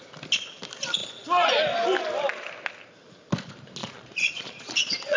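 Table tennis ball knocking off the bats and the table in a rally, a string of sharp clicks a fraction of a second to a second apart. A voice cuts in for about a second, around a second in.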